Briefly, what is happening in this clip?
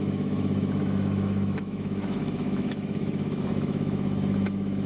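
A Cobra 850 sailing yacht's engine running at a steady speed while the boat motors in no wind, a constant low drone over the hiss of the wake, with a few faint knocks.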